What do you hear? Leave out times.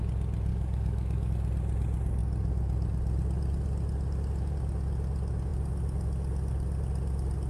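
The Strizh-7 passenger motor boat's engine running steadily under way, with water rushing along the hull.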